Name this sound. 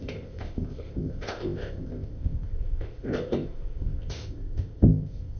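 toner cartridge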